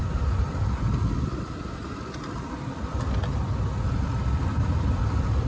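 Chevrolet Vortec 8100 8.1-litre big-block V8 idling steadily with the hood open, with some light valve-train noise that the seller says the phone's microphone makes sound louder than it is in person.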